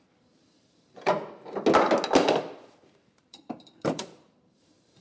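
Hard knocks and clatter as a small hydraulic jack and its wooden block are taken out from between a roll cage and a car body. A burst of knocks starts about a second in and is loudest around two seconds, with a few lighter knocks near four seconds.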